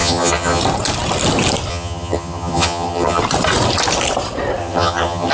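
Irregular small plastic clicks and light knocks as hands work a wiring connector and shift the loosened intake manifold on a VW 2.0T TSI engine, with the loudest click right at the start.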